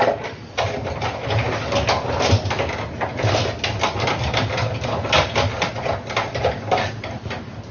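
A die-cutting machine pressing a thin metal cutting die through paper: a dense, irregular run of mechanical clicks and rattles starting sharply at the beginning.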